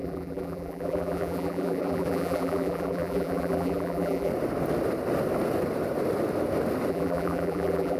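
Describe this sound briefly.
Blizzard wind buffeting the microphone.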